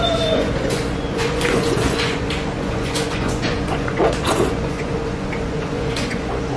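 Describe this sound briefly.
A person sipping red wine from a glass and tasting it: faint slurping and swishing in the mouth, with scattered small clicks and lip smacks over a low steady hum.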